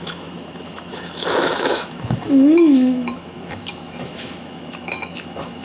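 A child eating Jjapaghetti black-bean instant noodles: a hissy slurp about one and a half seconds in, then a short hummed 'mm' that rises and falls, the loudest sound. Light clicks of chopsticks against the bowl follow.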